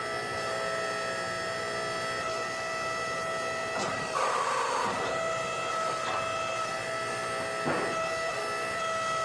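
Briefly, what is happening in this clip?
Hydraulic forging press running with a steady whine while its die squeezes a hot 4140 steel sledgehammer head.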